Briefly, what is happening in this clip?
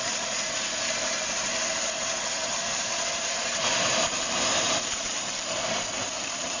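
Band sawmill running steadily, its motor and blade going as the saw cuts through rambutan wood.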